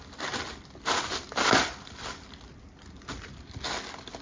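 Plastic air-cushion packaging pillows crinkling in short rustles under a cat's paws, with one sharp, louder crack a little under two seconds in.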